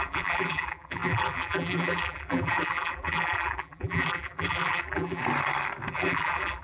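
Raw peanuts being stirred with a flat metal spatula in a metal pan as they dry-roast on a gas cooker: the nuts rattle and clatter against the metal, and the spatula scrapes, in repeated strokes about one a second.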